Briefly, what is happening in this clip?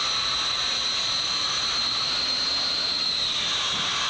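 A steady hiss with a high whistling tone running through it.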